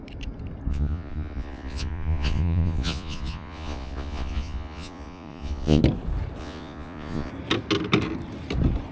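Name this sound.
handling noise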